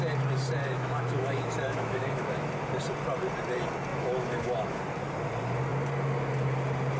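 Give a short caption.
1970 Pontiac GTO Judge's V8 with Flowmaster exhaust, heard from inside the cabin while driving.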